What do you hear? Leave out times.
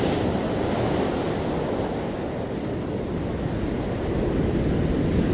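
Atlantic surf breaking and washing up the beach.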